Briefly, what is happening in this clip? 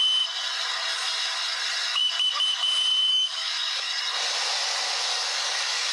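The LNER A3 Pacific steam locomotive Flying Scotsman standing with a steady hiss of escaping steam.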